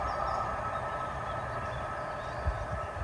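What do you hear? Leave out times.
A diesel locomotive-hauled train receding into the distance, its steady sound slowly fading away, with birds chirping faintly.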